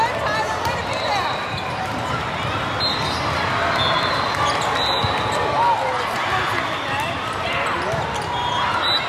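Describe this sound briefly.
Many overlapping voices of players and spectators in a large sports hall, with volleyball hits and ball bounces and short high squeaks scattered throughout.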